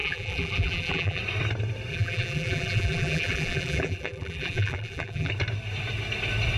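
Tractor engine running as a Pickett bean cutter's knife divider is pulled through dry bean plants: a steady low rumble and rushing noise, with a few sharp cracks and knocks along the way.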